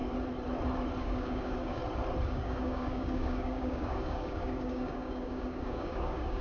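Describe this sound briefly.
Steady riding noise of an electric bike under way: a constant hum from the e-bike's motor over a low rumble of wind on the microphone.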